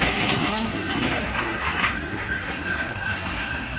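Empty freight flatcars with rail-carrying racks rolling past at a grade crossing, their steel wheels clicking over the rail joints.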